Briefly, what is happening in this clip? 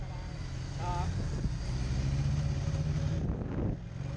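Large motorcycle engine running while riding through city traffic, heard from on the bike with road and wind noise.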